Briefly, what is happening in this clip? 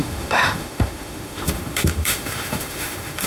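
A beatbox drum beat played back faintly through earphones held up to a microphone: scattered breathy hisses, sharp clicks and a few soft thumps.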